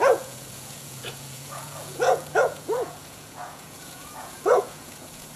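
A dog barking in short single barks, about six of them at uneven intervals, over the steady faint hiss of meat searing on a charcoal grill.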